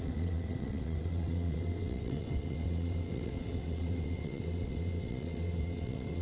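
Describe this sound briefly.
Boeing 717's Rolls-Royce BR715 turbofans running at steady takeoff thrust, heard from inside the cabin during the takeoff roll. A steady high whine sits over a heavy low rumble.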